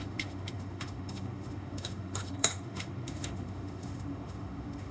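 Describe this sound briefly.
Metal fork working minced pork in a ceramic bowl.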